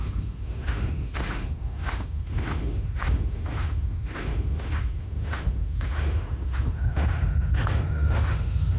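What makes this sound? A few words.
footsteps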